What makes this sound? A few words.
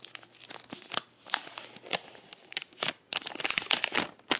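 plastic film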